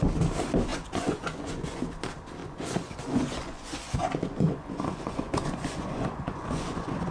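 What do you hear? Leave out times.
Cardboard graphics-card box being handled and opened by hand: scattered scrapes, taps and rubbing of cardboard.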